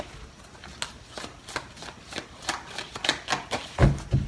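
A deck of tarot cards being shuffled by hand: a quiet run of soft, irregular card clicks, with two dull knocks a little after four seconds in.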